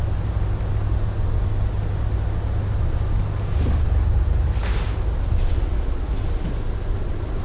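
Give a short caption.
Insects chirping.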